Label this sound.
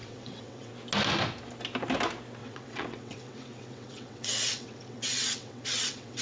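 spray can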